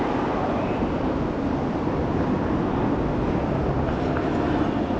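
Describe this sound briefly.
Ice skates gliding and scraping on a rink's ice, a steady rushing noise with a few sharper scrapes of the blades, over the murmur of other skaters' voices in the rink.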